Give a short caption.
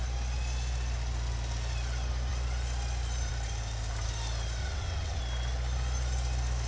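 Hyundai Galloper SUV's engine running steadily at low revs, a low rumble as it crawls through deep snow.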